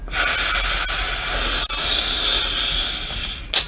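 A long breathy exhale of about three seconds, a steady hiss that drops in pitch partway through, then a sharp clap near the end.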